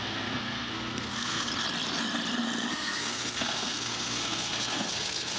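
Garbage disposal running steadily with a low motor hum. Water rushes through it from about a second in, flushing ground pumpkin pulp out the drain.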